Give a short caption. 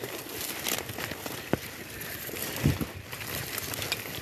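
Dry grass and stalks rustling and crackling as they scrape against the phone and the person pushing through dense brush.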